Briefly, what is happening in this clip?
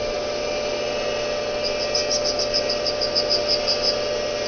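Cincinnati tool and cutter grinder running with a steady hum while its wheel grinds an end mill.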